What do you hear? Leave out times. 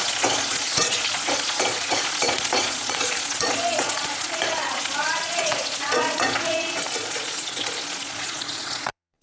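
Onions, green chillies and bay leaves frying in hot oil in a wok, with small clicks of stirring. The sound breaks off briefly.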